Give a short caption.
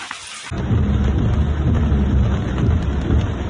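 Steady rain falling: a soft hiss with scattered drips and taps.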